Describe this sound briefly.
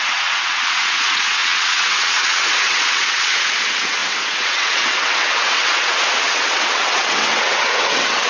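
Waves breaking and washing up a sandy lake shore in a strong wind, with wind noise on the microphone.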